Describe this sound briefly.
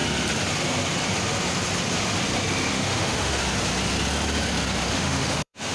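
Steady hiss of rain and water on a flooded street, with motorbikes and cars driving through the water.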